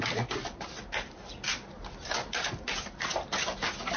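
Tarot deck being shuffled by hand: a quick, irregular run of card clicks and flaps.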